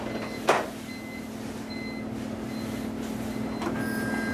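Two clicks near the start, then a steady electric hum that slowly grows louder, with a thin high whine starting near the end: the car's electric fuel pump switched on with the key to pressurize the fuel rail.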